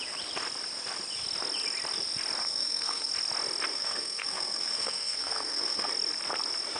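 A steady, high-pitched drone of insects, with footsteps on a grassy dirt trail at a walking pace.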